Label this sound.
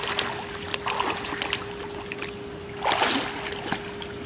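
pool splash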